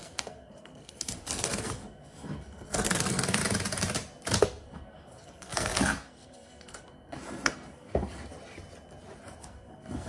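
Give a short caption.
A cardboard shipping box being opened by hand: scattered clicks, taps and knocks of cardboard being handled.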